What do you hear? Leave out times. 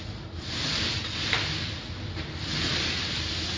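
A paint roller on an extension pole rolling a first coat of paint onto fresh drywall.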